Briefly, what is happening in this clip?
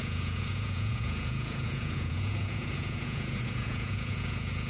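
Competition 4WD's engine running under load on a rough off-road section, its note swelling and easing as the driver works the throttle.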